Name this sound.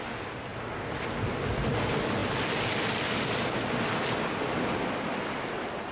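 ocean waves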